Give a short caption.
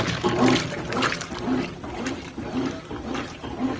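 Brastemp Clean BWC 11 top-load washing machine agitating.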